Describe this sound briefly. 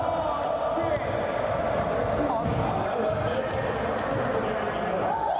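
A basketball dribbled and bounced on a hardwood gym floor, with voices in the background.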